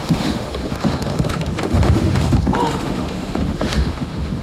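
Kayak paddle strokes splashing in the water among floating brash ice, with light wind on the microphone.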